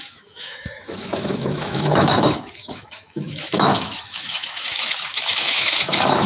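Aluminium foil crinkling in several bursts as it is peeled open by hand, with a sharp crackle about three and a half seconds in.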